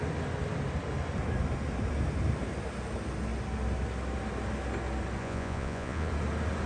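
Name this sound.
diesel engine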